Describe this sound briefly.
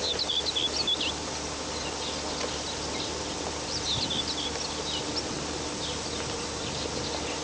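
Rural outdoor ambience: scattered short, high chirps of small birds over a steady background hiss and hum.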